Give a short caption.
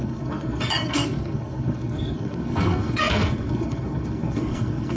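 Covered pot of sinigang boiling on a glass-top stove, a steady low bubbling noise.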